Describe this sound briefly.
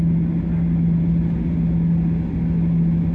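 Cabin noise inside a Boeing 737-800 taxiing: a steady low drone from the engines and cabin air with a constant hum.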